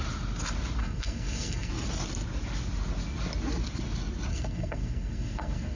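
A few faint, light clicks of small metal snap parts being picked up from a wooden table and set into the die of a hand snap press, the clearest about a second in, over low steady room noise.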